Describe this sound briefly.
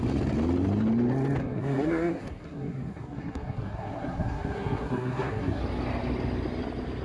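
Autobianchi A112 race car with a 1.6-litre engine on Dellorto DHLA 40 carburettors, accelerating hard through the gears. Its pitch climbs in several pulls.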